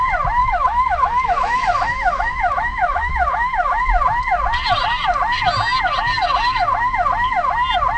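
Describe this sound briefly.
Ambulance siren sounding continuously in a fast yelp.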